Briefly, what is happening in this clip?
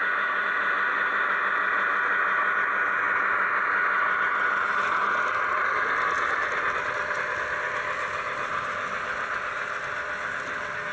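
Model train running on the layout track: an electric motor whine with wheels rolling and rattling over the rails.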